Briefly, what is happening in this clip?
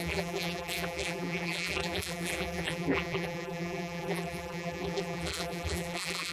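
A rat chewing and gnawing a slice of raw pumpkin: short irregular crunches and bites that come in clusters.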